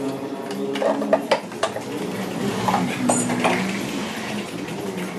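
Scattered light clicks and knocks, as of wooden parts and tools being handled, over a faint steady hum.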